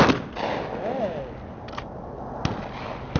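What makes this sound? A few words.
shotgun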